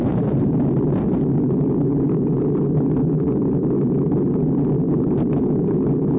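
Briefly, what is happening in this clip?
Loud, steady wind rumble on the microphone of a moving bicycle, with a few faint clicks from the ride over the path.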